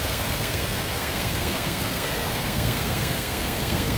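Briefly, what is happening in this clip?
Steady rain falling.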